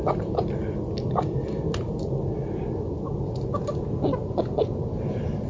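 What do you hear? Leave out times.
Malay chicken pecking at feed on the ground.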